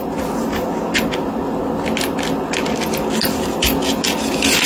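Soft handling sounds of packaging as metal cutting dies are taken out: scattered light clicks and rustles, with a brief cluster of louder clicks and crinkling near the end.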